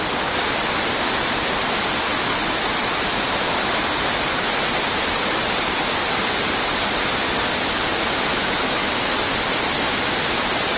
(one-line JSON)
{"title": "得子口溪, Jiaoxi Township, Yilan County - Stream sound", "date": "2016-11-18 11:48:00", "description": "Stream sound\nBinaural recordings\nSony PCM D100+ Soundman OKM II", "latitude": "24.83", "longitude": "121.75", "altitude": "145", "timezone": "Asia/Taipei"}